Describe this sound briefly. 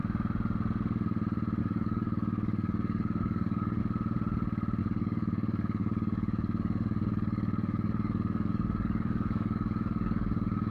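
Motorcycle engine running steadily under load on a climb.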